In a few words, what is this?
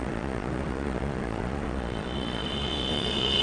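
vehicle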